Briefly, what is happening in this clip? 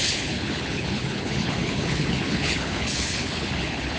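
Norfolk Southern mixed freight train's cars (tank cars, hoppers, boxcars and gondolas) rolling past: a steady rumble and clatter of steel wheels on the rails.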